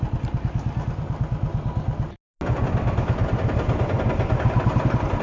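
Motorcycle engine running with an even pulsing beat. The sound drops out completely for a moment about two seconds in, then comes back a little louder.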